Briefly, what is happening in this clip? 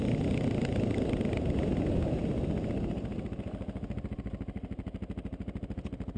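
Honda XR650L's single-cylinder four-stroke engine running under way on the move.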